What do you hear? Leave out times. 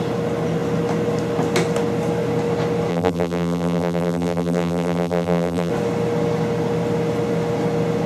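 Steady indoor machine hum, like an appliance or fan running, with a constant pitched tone over a lower hum, and a few faint light clicks and taps now and then.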